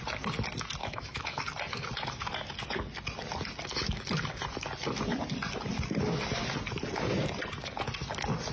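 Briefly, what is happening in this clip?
A dog licking and lapping raw egg off a metal plate: a quick, uneven run of wet tongue clicks and smacks against the plate.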